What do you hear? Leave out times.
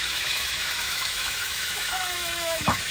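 Ghee heating in an iron karahi over a wood fire, sizzling with a steady hiss as it bubbles: it is not yet fully hot.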